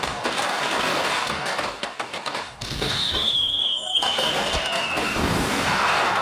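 Aerial fireworks bursting overhead in a dense, continuous crackle of rapid pops. About three seconds in, a high whistle slides slowly down in pitch for around two seconds.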